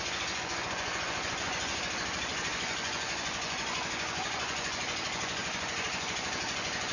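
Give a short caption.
Sawmill band saw running steadily as it cuts through a mahogany log fed by hand, a constant loud mechanical whirr and rasp with no breaks.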